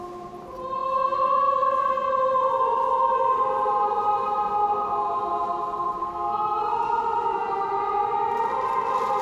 Moscow Immaculate Conception Catholic Cathedral Novus Ordo part2
Moscow, Russia